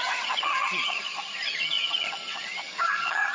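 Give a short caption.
Chickens clucking.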